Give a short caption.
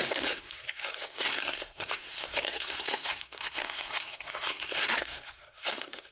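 A stack of paper banknotes being riffled and counted by hand: a crisp crackling rustle in quick flurries.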